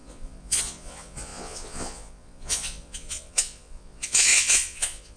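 Cardboard shipping box being opened and handled by hand: flaps and packed contents rustling, with scattered clicks and a louder cluster of rustles about four and a half seconds in.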